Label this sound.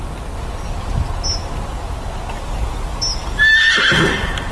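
horse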